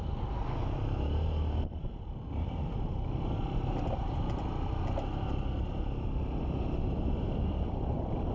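Honda XR150L's single-cylinder four-stroke engine running as the motorcycle is ridden, heard through a helmet-mounted camera, with heavy low wind rumble on the microphone.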